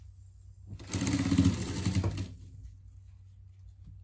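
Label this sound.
sewing machine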